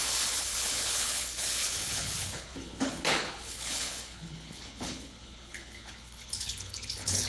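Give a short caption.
Tap water running into a kitchen sink.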